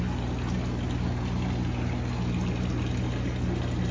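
Water from a fish tank's filter return splashing steadily into the tank, with the steady low hum of a running pump.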